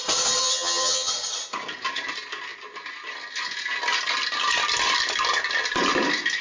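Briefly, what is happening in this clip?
A Labrador's dog bowl clattering and rattling as it is knocked and pushed about, with a dog barking now and then.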